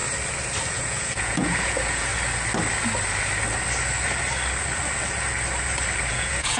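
Hands shaping sticky dough balls in a steel mixing bowl and setting them on a large metal tray, giving a sharp knock about one and a half seconds in, another a second later, and a short clatter of knocks near the end.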